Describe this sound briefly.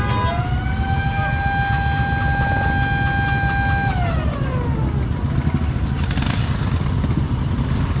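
Low, steady rumble of motorcycles with a horn sounding.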